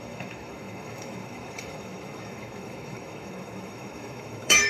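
A steel mesh strainer full of parboiled rice knocks once against the rim of the steel cooking pot about four and a half seconds in, a sharp clank with a brief metallic ring. Underneath is a faint steady hiss from the pot of water boiling, with a few light ticks of the strainer scooping.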